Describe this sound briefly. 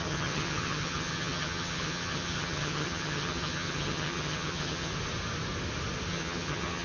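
C-17 transport's turbofan engines running on the ground: a loud, unbroken jet rush with a faint steady whine on top.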